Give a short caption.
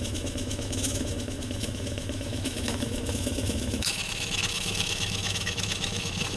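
Bare brass watch case, its chrome plating stripped, being sanded by hand with abrasive paper.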